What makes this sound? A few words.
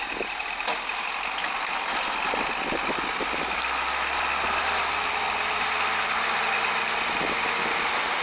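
tractor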